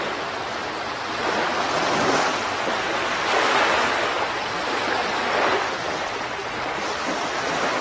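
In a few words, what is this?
ocean surf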